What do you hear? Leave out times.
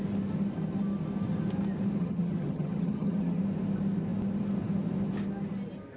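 Loud, steady low drone of a parked Airbus A320's running systems heard from inside the cabin, with a strong low hum and a few faint clicks over it.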